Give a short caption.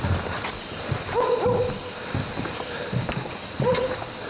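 An owl hooting again and again.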